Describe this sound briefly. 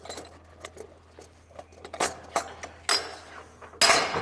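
Metal clinks and knocks of hand tools working on a differential housing and its parts.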